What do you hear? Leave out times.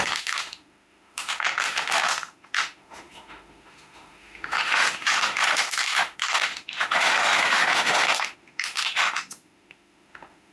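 Plastic snack bag crinkling and rustling in close-up as it is handled, in bursts.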